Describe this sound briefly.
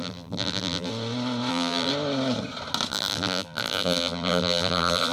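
Peugeot 208 rally car engine revving hard at full throttle on a gravel stage, its pitch climbing and dropping with each gear change.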